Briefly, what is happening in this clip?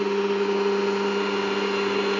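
Bosch PBD 40 bench drill press running with an adjustable circle cutter cutting a round hole through a board.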